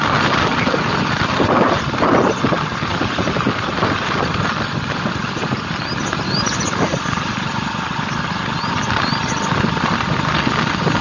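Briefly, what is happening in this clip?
Motorcycle engine running steadily while riding along a farm track, with road and wind noise.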